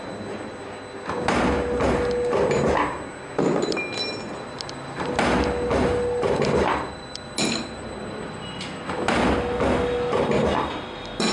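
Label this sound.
wire bending machine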